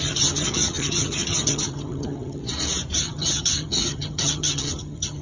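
Felt-tip marker rubbing on paper in a rapid run of short colouring strokes, faint and scratchy, as a pale yellow area is filled in.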